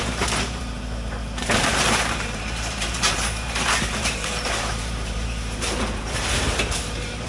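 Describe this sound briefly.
An excavator's diesel engine runs steadily while its bucket and thumb tear apart a small wooden, sheet-metal-clad outbuilding. Wood cracks and splinters and the structure crunches.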